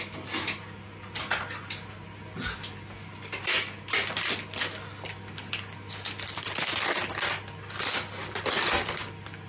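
Kitchen handling noises: scattered clicks and taps, one sharp click a little before the middle, then a quick crackling run of clicks as a knife is worked against a plastic bacon packet. A low steady hum runs underneath.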